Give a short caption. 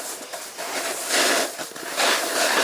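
Snowboard sliding down a hard, thinly covered ski slope: a continuous scraping hiss of the board on the snow, swelling into louder scrapes several times.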